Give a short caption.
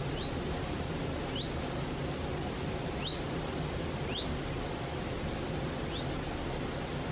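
Steady rushing of a mountain stream.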